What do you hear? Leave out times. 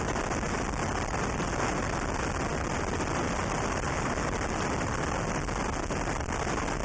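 Steady, loud rush of wind and road noise on the microphone of a camera clamped to the outside of a moving car.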